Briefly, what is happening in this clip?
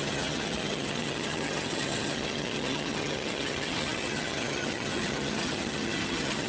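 Freight train passing close, its tank cars and covered hoppers rolling by with a steady, loud rumble of steel wheels on rail and a recurring clatter as the wheels cross rail joints.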